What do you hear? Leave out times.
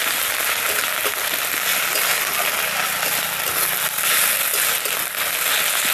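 Crushed onion and ginger paste sizzling in hot oil in a metal kadai, stirred with a metal spatula that scrapes and clicks against the pan.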